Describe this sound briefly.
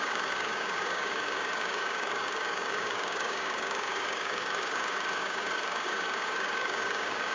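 A steady mechanical running sound, like a small machine clattering rapidly.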